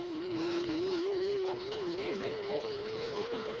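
Motorized barber chair whining as it lifts, a wavering tone that climbs slowly in pitch: the lift has been switched on by mistake and keeps raising the chair.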